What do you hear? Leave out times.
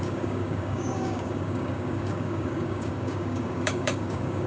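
Pot of rice porridge (lugaw) boiling on a gas stove.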